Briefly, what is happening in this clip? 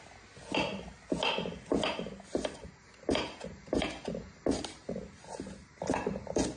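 Chef's knife slicing green vegetables on a wooden chopping board.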